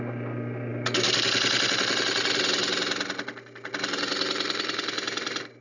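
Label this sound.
drill press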